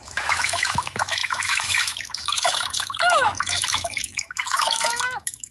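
Water splashing and dripping as a baby macaque is washed by hand in a plastic basin, with the baby's short, high, sliding calls about three seconds in and again near the end.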